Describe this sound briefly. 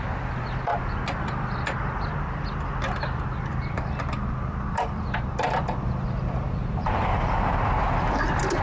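Sporadic light clicks and knocks from a chainsaw and its loose chain being handled at a chainsaw mill, the saw not running, over a faint low hum.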